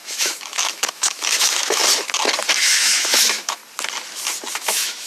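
Rustling, crinkling and scraping as the phone is handled and rubbed against fabric, with many quick clicks and scratches, busiest from about one to three and a half seconds in.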